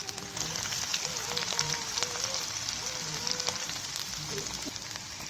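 Chopped vegetables sizzling and crackling in hot oil in a kadhai, a steady spitting hiss full of small pops. The sizzle grows louder about five seconds in.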